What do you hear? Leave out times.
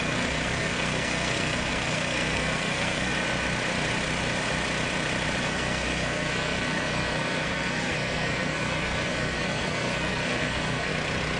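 Steady, unchanging drone of running engines, a low hum with a few held tones over it, typical of food truck generators running.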